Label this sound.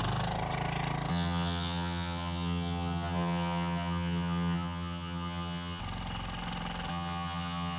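outboard motor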